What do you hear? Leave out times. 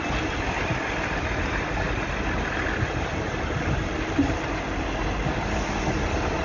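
Diesel trains running in a station: a steady low engine rumble.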